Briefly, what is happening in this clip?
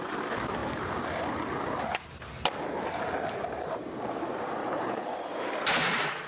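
Skateboard wheels rolling on asphalt: a steady rolling rumble with a few sharp clacks along the way.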